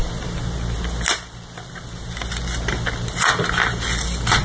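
A cardboard-and-plastic toy box being handled and opened, giving a few sharp plastic clicks and snaps, the loudest about a second in and again past the middle.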